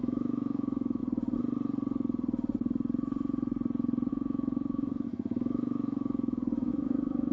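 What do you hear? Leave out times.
Small vehicle engine running steadily while moving along a rough dirt track.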